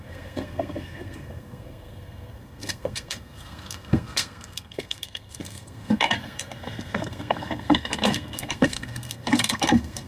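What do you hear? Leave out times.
Socket wrench ratchet clicking in irregular bursts, with metallic clinks of the socket on the propeller nut, as the nut on a Mercury Flo-Torq II propeller hub is tightened toward its 55 ft-lb torque.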